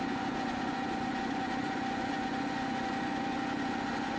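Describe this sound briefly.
Phatmoto Rover motorized bicycle's small four-stroke gas engine running steadily under way, a constant buzzing hum at cruising speed.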